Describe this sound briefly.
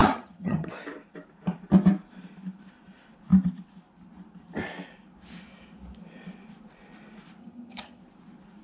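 Sharp, irregular clicks and knocks from hands handling and working on a black box casing.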